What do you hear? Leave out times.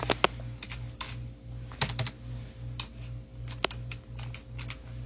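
Typing on a computer keyboard: irregular key clicks, a few at a time with short pauses, over a steady low hum.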